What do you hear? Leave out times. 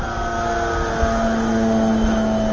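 Radio-controlled 1/6 scale Fokker Dr.I model plane's motor droning in flight, growing gradually louder. Its pitch sags slowly.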